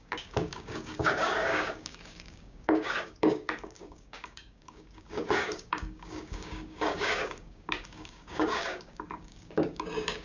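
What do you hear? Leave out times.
Chef's knife cutting raw pork neck on a wooden cutting board: irregular sawing strokes through the meat, with sharp knocks of the blade against the board.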